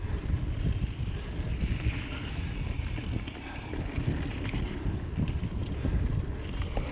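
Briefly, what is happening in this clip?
Mountain bike rolling fast along a dirt singletrack: wind buffeting the camera's microphone over the rumble of the tyres on the trail, with short knocks and rattles from the bike over bumps.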